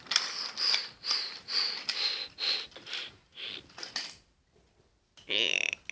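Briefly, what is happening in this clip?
Wooden toy train pushed by hand along wooden track.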